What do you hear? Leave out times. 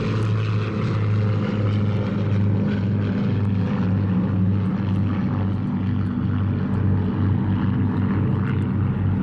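Avro Lancaster's four Rolls-Royce Merlin V12 engines droning as it flies past.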